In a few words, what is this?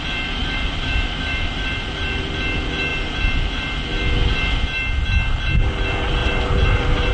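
train horn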